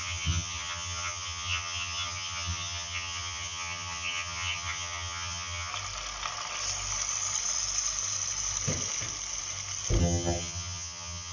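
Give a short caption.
Chicken feet sizzling in a stainless steel pot.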